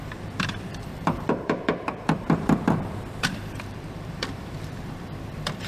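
Small hammer tapping a brake hose fitting into place on its bracket at the wheel: a quick run of light taps, then a few single taps spaced out.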